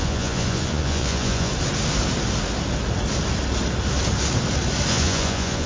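Steady low rumble and rushing noise inside a car moving on a rain-soaked road in hurricane wind: tyre spray and wind against the vehicle, with no distinct single event.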